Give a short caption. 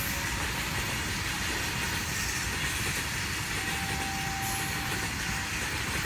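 Indian Railways WAG-9 electric freight locomotive sounding its horn.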